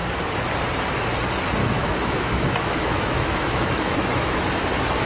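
Steady rushing noise with a low rumble underneath: aircraft engine and wind noise on an air-to-air live feed.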